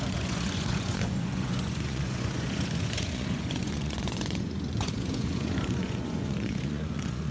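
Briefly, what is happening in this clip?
Small mini bike engine running while riding, its pitch rising and falling with the throttle, under heavy wind rumble on the microphone.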